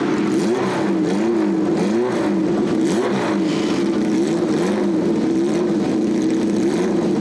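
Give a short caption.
Ford Cosworth DFL 90° V8 of a Tiga GC289 Group C race car running at a high, slightly unsteady idle with small blips.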